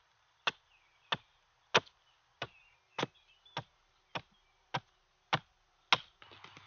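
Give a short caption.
Axe chopping into a branch on a wooden chopping log.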